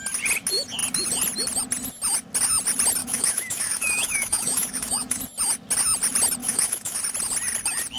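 Common blackbird nestlings begging for food: a dense, continuous chorus of high-pitched squeaky calls from the nest as the parents feed them.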